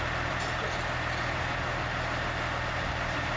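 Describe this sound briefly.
Steady background noise with a low hum and hiss, unchanging throughout.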